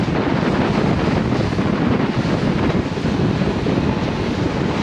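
Steady, loud wind buffeting the microphone over the rush of water along the hull and wake of a Grady-White fishing boat running at speed.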